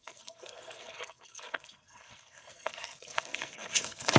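A person wading through shallow water: irregular splashes and sloshing, loudest in one sharp splash near the end.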